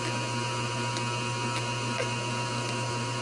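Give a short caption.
Steady low electrical hum with a few faint steady high tones above it, broken by scattered faint clicks and ticks.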